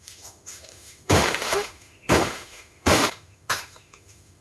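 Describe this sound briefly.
Big leaves of a banana plant rustling as the plant is pulled down.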